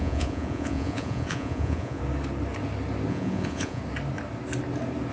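A few scattered light clicks and taps of small objects being handled, one sharper click near the end, over a low steady hum.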